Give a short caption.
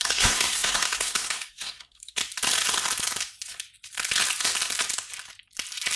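Hands breaking and squeezing dried, painted clay shaped like twisted bread.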